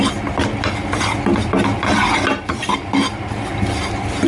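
A cooking utensil stirring and scraping in a frying pan, with irregular clinks against the pan, as flour is stirred into browned mushrooms to start a gravy.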